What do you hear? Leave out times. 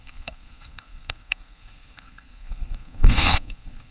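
Scattered sharp taps, like raindrops striking the camera housing.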